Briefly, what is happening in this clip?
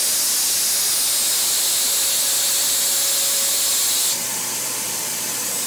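KOMO CNC router spindle cutting a board: a loud, steady high hiss with a faint whine underneath.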